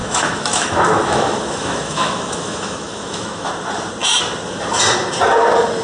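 Dogs at a glass door making scattered short sounds: a brief bark near the end, the loudest sound, with a few light knocks and clicks before it.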